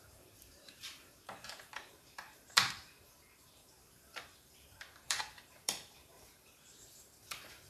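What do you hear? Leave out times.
Scattered light clicks and taps of hands handling parts on a Stihl MS 210 chainsaw during assembly, irregularly spaced.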